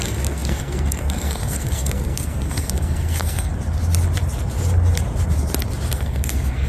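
Light, scattered crackling and crinkling over a steady low rumble.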